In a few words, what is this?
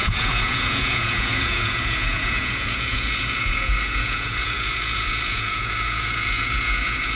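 dirt bike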